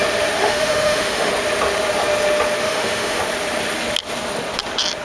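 Escalator running with a steady mechanical hum carrying a faint steady tone. About four seconds in there is a sharp click and the hum drops away, followed by a few footsteps clicking on a hard tiled floor.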